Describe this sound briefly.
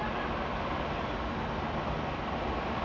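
Steady crowd ambience: many people talking indistinctly over a continuous low mechanical hum.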